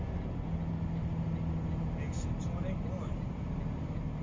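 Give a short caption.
Tractor-trailer's diesel engine and road noise heard from inside the cab: a steady low drone whose note shifts as the truck leaves the highway and slows down the exit ramp.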